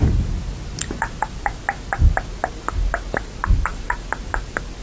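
A steady, even run of small sharp clicks, about four a second, starting about a second in, with a few soft low thumps among them.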